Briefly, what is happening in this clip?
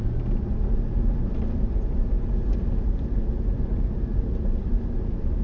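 Dodge Ram Power Wagon's Hemi V8 pulling steadily up a rough gravel trail, heard from inside the cab, with a constant tyre-and-road rumble.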